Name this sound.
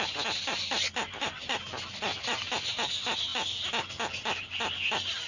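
egret chicks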